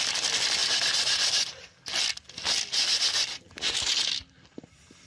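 Lemongrass and leaves being stirred around in a large metal cooking pot of steaming water, a rough scraping rustle. One long stroke of about two seconds, then three shorter strokes.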